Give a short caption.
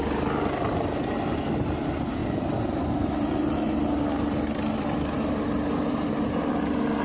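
Rescue helicopter's rotor and turbine engine running loudly as it climbs away, a steady fast rotor beat under a whine.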